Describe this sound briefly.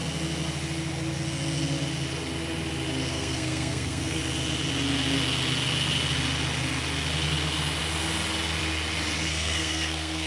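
Electric sander with a dust-extraction hose running steadily against the bare wooden hull of a kayak: a motor hum under a hissing whir as the pad sands the wood.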